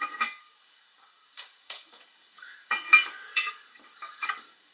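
A metal lid lifter clinking against the cast-iron lid and handle of a Dutch oven: a series of short metallic clinks with brief ringing. They are bunched near the start and again around three seconds in, with a few single clinks between.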